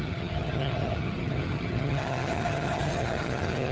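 Steady rumble of street traffic, with a faint steady hum over it during the second half.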